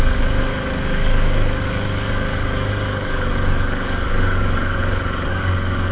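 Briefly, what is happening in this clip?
Outboard motor of a small inflatable speedboat running steadily under way.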